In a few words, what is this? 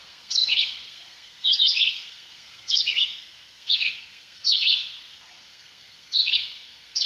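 bird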